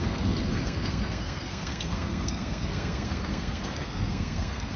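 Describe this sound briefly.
Heavy rain pouring down on roofs and a wooden balcony during a thunderstorm.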